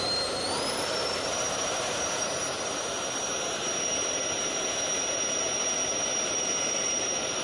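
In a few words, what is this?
electric fan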